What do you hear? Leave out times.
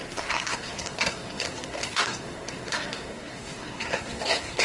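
A nylon NATO strap being pulled through and out from under a watch case's metal spring bars: a run of short scraping strokes and light clicks as the webbing slides against the metal.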